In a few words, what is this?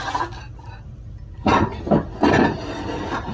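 dishes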